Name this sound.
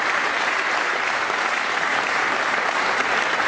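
audience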